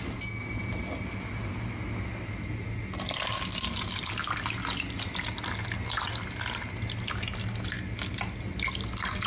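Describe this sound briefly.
A metal spoon clinks quickly against a stainless-steel saucepan, ending in one ringing clink.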